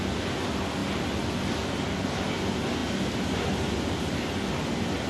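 Steady, loud rushing hiss of a water jet spraying onto the hot oak staves of a 500-litre barrel being charred over fire, the water flashing into steam.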